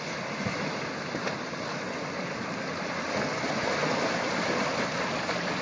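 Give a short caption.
Land Rover Discovery Sport's engine running as it crawls down a steep muddy slope.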